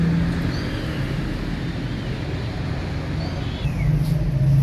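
Low, steady rumble of vehicle traffic, swelling a little about three and a half seconds in, with a few short, high bird chirps now and then.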